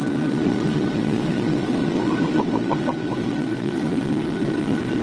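Airliner's jet engines at takeoff thrust, heard from inside the cabin as the plane leaves the runway and climbs: a loud steady drone with a thin steady whine above it.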